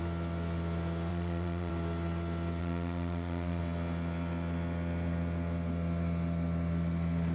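Small Yamaha 3 hp two-stroke outboard motor running steadily under way, its pitch holding constant.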